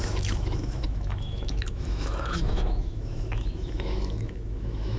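Close-miked eating sounds: wet crackles and clicks of fingers working rice and chewing, with one loud knock a little over two and a half seconds in. Then thick chicken curry is poured from a glass bowl onto the rice.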